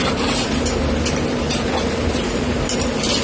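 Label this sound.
cutlery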